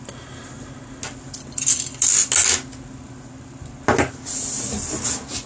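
Lockpicking tools and a brass lock cylinder being handled: a quick cluster of sharp metallic clicks and clinks about two seconds in, then another click about four seconds in followed by a brief scraping hiss.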